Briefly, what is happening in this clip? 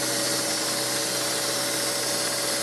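Milling spindle of a TOS Kuřim FUT machining centre cutting the blades of a Francis turbine runner with a long-reach milling tool. A steady hiss of metal cutting with several steady whining tones over it.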